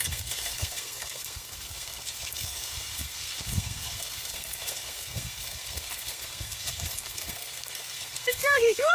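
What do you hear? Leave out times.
Low rumble and irregular thumps of a dog-drawn sulky rolling along a dirt road.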